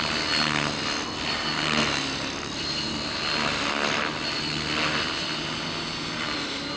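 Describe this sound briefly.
600-size electric radio-controlled helicopter in flight: a steady high motor and gear whine over the low hum of the spinning rotor, with a few brief louder swells as it manoeuvres.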